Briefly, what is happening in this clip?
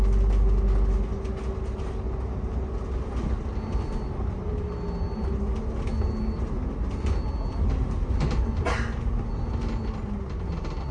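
Public-transport vehicle running, heard from inside.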